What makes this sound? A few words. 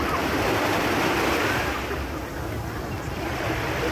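ocean waves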